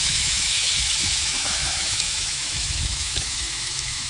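Back and streaky bacon sizzling in two frying pans on a two-burner camping gas stove: a steady hiss over a low rumble, cutting off suddenly at the very end.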